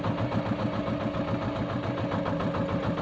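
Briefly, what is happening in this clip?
Engine of a motorized outrigger boat running steadily and loudly, a fast even beat that holds the same speed throughout.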